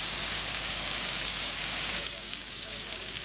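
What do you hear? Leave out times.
Heavy rain pouring steadily.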